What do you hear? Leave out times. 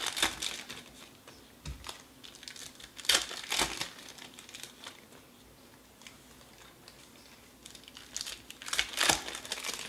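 Foil wrappers of Panini Select baseball card packs crinkling and tearing as packs are ripped open and the cards handled and stacked.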